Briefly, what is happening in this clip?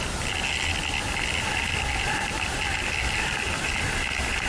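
Steady underwater hiss and rumble of water flowing past an underwater camera housing as it is towed on a fishing line, with scattered faint clicks.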